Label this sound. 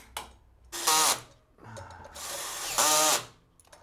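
cordless drill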